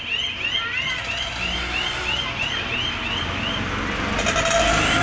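A bird chirping in a steady series of high, rising-and-falling notes, about three a second, which stop about four seconds in. A louder burst of noise follows near the end.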